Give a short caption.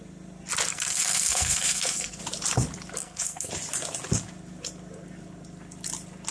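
Plastic wrapping crinkling and rustling in bursts as it is pulled and handled, with several sharp knocks; a steady low hum runs underneath.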